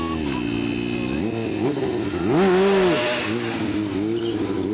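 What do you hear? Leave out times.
Stunt motorcycle engine revving up and down over and over as the rider performs.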